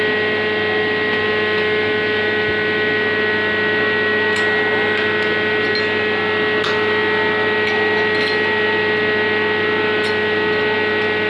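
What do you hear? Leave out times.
Steady electrical mains hum, the AC transformer of a homemade spot welder energised, with a few sharp metallic clicks as metal strips and pliers are handled.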